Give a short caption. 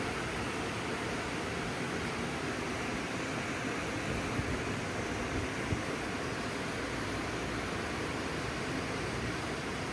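Car wash exit dryers: large electric blowers driving a steady rush of air over a vehicle as it passes beneath.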